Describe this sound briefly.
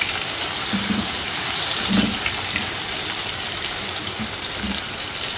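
Sliced onions, tomatoes and garlic sizzling in hot oil in a nonstick frying pan as they are stirred with a silicone spatula.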